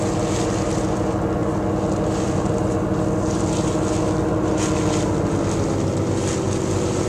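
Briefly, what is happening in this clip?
Powered parachute's engine and propeller droning in flight, its pitch slowly sagging and recovering a few times.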